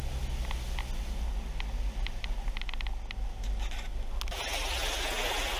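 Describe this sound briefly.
Car driving through a flooded street, heard as a steady low rumble from inside the car with scattered light ticks.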